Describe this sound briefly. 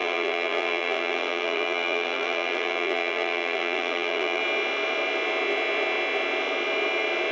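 The onboard sound speaker of an LGB G-scale model Rhaetian Railway Ge 4/4 III electric locomotive playing a steady machine hum with a high whine on top, unbroken throughout.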